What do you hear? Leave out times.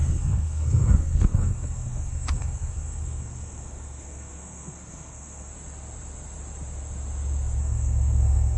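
Steady high-pitched drone of insects, under a low rumble that swells and fades. A few sharp clicks come through as a baitcasting reel is cast and retrieved.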